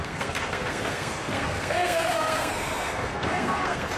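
Ice hockey play in an indoor rink: skates scraping the ice and a few sharp knocks over the steady noise of the hall, with voices calling out, loudest about halfway through.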